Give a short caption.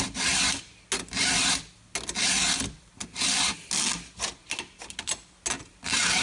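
Round file in a file guide stroked across a chainsaw chain's cutter teeth to sharpen them.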